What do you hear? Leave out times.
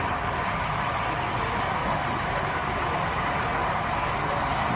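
OO gauge model train running on the layout, a steady mechanical rumble over the constant background hum of the hall.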